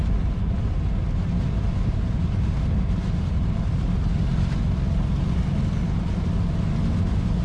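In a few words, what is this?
jet engine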